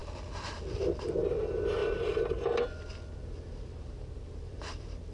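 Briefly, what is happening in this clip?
Metal scraping and clattering as a Hustler Raptor SDX mower deck spindle shaft, blade attached, is worked loose and pulled down out of its housing.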